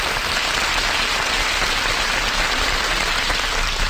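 Studio audience applauding steadily, a dense even clapping.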